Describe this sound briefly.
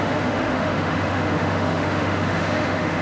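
Heavy diesel construction machinery running steadily.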